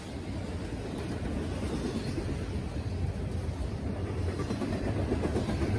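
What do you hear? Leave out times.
Double-stack container freight train rolling past close by: a steady loud rumble and clatter of the well cars' wheels on the rails.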